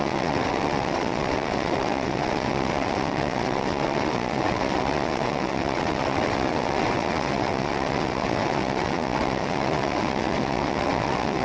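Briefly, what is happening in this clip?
Mountain river rushing through whitewater rapids over rocks: a steady, unbroken noise of churning water.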